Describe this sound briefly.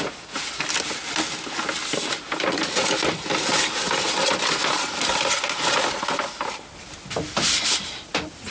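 Crinkling and rustling of a diamond-painting canvas's plastic film and paper wrapping as the rolled canvas is unrolled and smoothed flat by hand, with many small sharp crackles throughout.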